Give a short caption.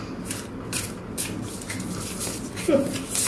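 A deck of tarot cards being shuffled and handled, a run of soft, quick swishes.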